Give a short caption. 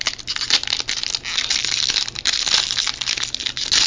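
Trading-card pack wrappers being torn open and crinkled. There are three long stretches of crackling rustle with sharp snaps in them, separated by short pauses.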